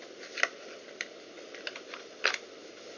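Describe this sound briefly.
Scattered light clicks and taps of an 8 GB laptop memory card being fitted and pressed down into its socket. There are about half a dozen sharp clicks, spread irregularly over low hiss.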